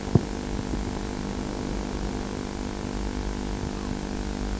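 Steady electrical mains hum with hiss from the stage sound system, and a single short click about a third of a second in.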